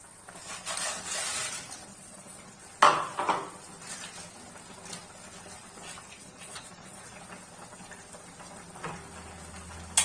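Fried papad pieces going into a non-stick kadhai of simmering potato curry and being stirred in with a spoon: a rustle as the pieces go in, a sharp knock against the pan about three seconds in, then quieter stirring and another knock near the end.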